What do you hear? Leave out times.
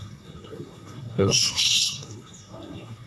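Small birds chirping: two quick bursts of high chattering.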